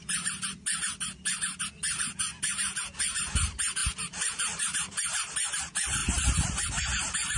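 Greater coucal nestling begging with rapid rasping hisses, repeated about two to three times a second while it gapes to be fed. Low rustling thuds from the nest join in about three and a half seconds in and again over the last two seconds.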